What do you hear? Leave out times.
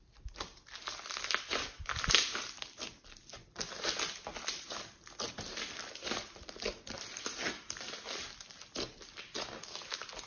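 Green slime mixed with foam beads being kneaded, pressed flat and stretched by hand: dense runs of sticky crackling and popping, with a few quieter pauses between handlings.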